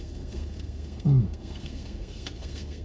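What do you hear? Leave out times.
A person eating a pulled pork sandwich.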